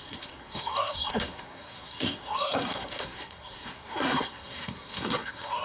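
Oak logs knocking and scraping as they are levered and rolled with a hooked log tool, with two sharp wooden knocks a little over two seconds in.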